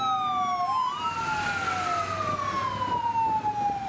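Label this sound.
siren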